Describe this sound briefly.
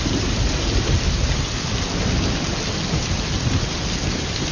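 Steady rain with rumbles of thunder.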